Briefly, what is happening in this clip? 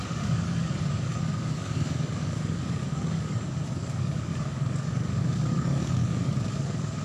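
Motorcycles and cars pulling across a railway level crossing: a crowd of small motorcycle engines running and revving as they move off, with a steady high-pitched tone running underneath throughout.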